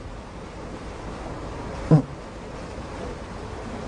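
Steady rushing noise like flowing water, with a man's brief "eo" about two seconds in.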